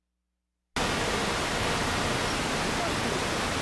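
Dead silence for about a second, then a sudden loud, even static hiss across all pitches: the recording's audio signal failing and breaking into noise.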